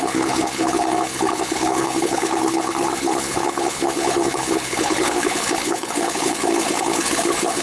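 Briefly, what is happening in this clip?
Two-stroke twin-cylinder outboard (1988 Sears Gamefisher 9.9 hp, a Force/Chrysler motor) running in a test tank of water, just after a water pump impeller replacement.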